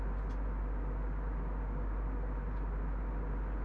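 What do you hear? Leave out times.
Steady cabin noise inside an Airbus A321neo airliner in flight: the low rumble of its Pratt & Whitney geared turbofan engines and the rush of air over the fuselage, with a faint steady hum.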